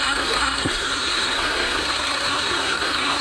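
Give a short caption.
An RC car's motor and drivetrain whining as it drives along the road, heard up close from a phone mounted on the car, over steady tyre and road noise.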